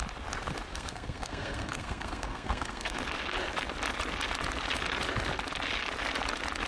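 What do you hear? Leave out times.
Mountain bike moving fast along a snowy forest trail: a steady crackling rush of tyre noise and wind on the microphone, scattered with small rattles and knocks.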